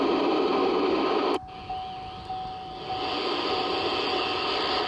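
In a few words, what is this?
CB radio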